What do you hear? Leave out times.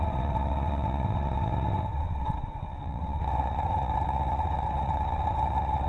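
Motorcycle engine running under way, heard from a bike-mounted dashcam. Its pitch climbs steadily several times, each climb broken by a brief drop, as with upshifts while accelerating.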